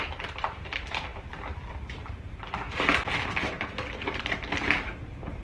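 Wrapping paper crinkling and tearing as a gift is unwrapped by hand: a dense run of crackles and rustles, loudest just at the start, about two and a half seconds in and about four and a half seconds in.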